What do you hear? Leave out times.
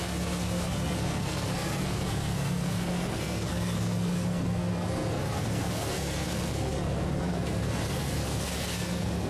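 Pilot boat's engines running steadily, a low drone under a constant rush of wind and water noise.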